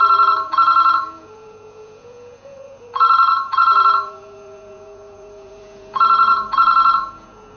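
Desk telephone ringing in a double-ring pattern: three pairs of short rings, about three seconds apart. Low held tones sound quietly underneath.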